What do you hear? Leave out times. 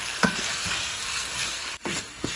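Chopped tomatoes, shallots and garlic sizzling in oil in a stainless-steel kadai as a spatula stirs them, with a few light knocks of the spatula against the pan.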